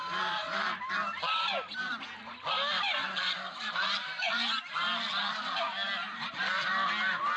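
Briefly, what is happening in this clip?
A flock of domestic geese honking nonstop, many harsh calls overlapping with no pause.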